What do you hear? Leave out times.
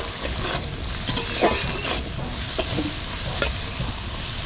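Diced carrot and green capsicum sizzling in hot oil in a steel kadai, stirred with a metal spatula that scrapes and clinks against the pan several times.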